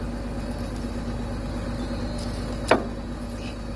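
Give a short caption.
Kobelco SK200 excavator's diesel engine idling with a steady low drone.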